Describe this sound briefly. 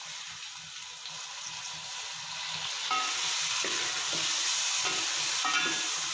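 Chopped tomatoes, fried onions and ginger-garlic paste sizzling in hot oil in a metal pot while a spatula stirs them against the pot.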